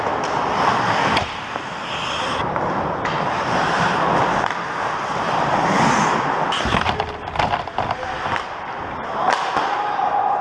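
Ice skates scraping and carving on a hockey rink, with sharp clacks of sticks and puck, most of them a little past the middle and again near the end.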